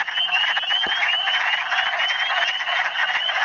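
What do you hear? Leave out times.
Spring breeding chorus of many male wood frogs calling at once, a dense steady mass of short clucking calls.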